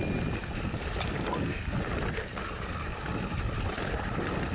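Wind rumbling on a handlebar-mounted camera and tyres rolling on a dirt and gravel track as a Rocky Mountain Powerplay electric mountain bike descends at speed, with a few sharp knocks and rattles of the bike over bumps.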